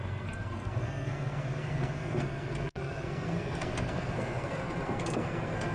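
Electric golf cart driving uphill on a paved road: a steady motor hum with tyre and road noise, stepping up a little in pitch about half a second in. The sound cuts out for an instant about two and a half seconds in.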